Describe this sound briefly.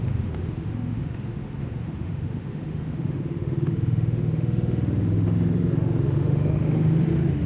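A car drives past on a wet road.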